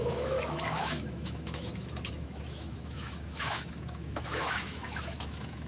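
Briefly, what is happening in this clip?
Water splashing and squishing in irregular strokes as a soaked rug is worked during a wash, over a faint steady low hum.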